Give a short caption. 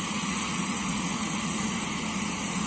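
Eurocopter EC130 turbine helicopter running on the ground.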